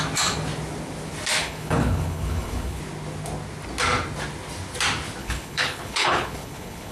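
Latches clicking and a hinged wooden saw bed knocking as a miter saw's fold-away pivot mechanism is unlatched, moved and set back into place: a string of about ten sharp clicks and wooden knocks, several with a deep thump, the heaviest near the end.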